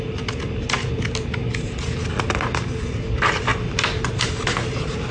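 Paper pages of a picture book being handled and turned: a loose run of soft crinkles and clicks, irregular and spread through the few seconds.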